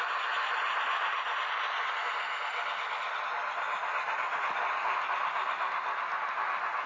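A string of empty model coal hopper cars rolling past on model railroad track, making a steady, loud rattle of small metal wheels on the rails.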